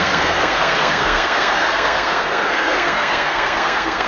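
Studio audience applauding steadily, with some laughter mixed in.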